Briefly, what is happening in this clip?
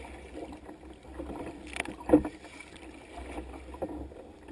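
Choppy sea water slapping and splashing against the bow of a sea kayak as it moves through waves.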